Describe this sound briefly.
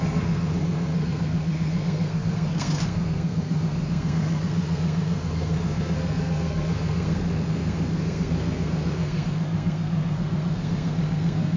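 Modified early Ford Bronco's engine running steadily at low revs as the truck crawls down a rough dirt trail, a constant low hum.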